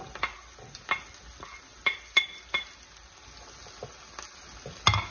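Chopped vegetables sizzling in hot oil in a nonstick frying pan as they are scraped in from a plate with a wooden spoon and stirred, with a steady frying hiss. The spoon knocks against the plate and pan several times, the loudest knocks about two seconds in and near the end.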